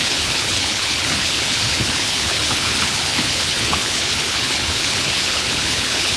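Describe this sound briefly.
Light rain falling steadily on a wet surface: an even hiss with the small taps of single drops scattered through it.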